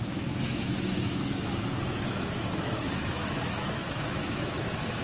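Go-kart engines running out on the track, a steady engine drone under a continuous noisy rush.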